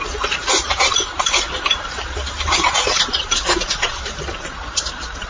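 Eating sounds: chopsticks tapping and clinking against a glass bowl in a scatter of light, irregular clicks, with soft chewing between them.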